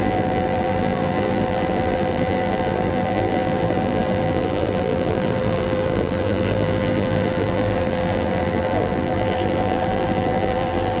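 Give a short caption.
Vehicle engine running steadily, a constant hum with no change in pitch or level.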